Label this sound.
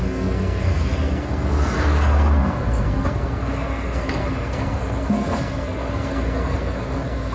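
demolition machinery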